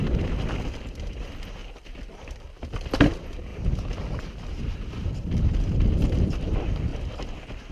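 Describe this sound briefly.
Mountain bike descending a steep, rocky, sandy trail: tyres rolling and crunching over dirt and loose rock, with a steady patter of knocks and rattles from the bike and wind rushing over the helmet-mounted microphone.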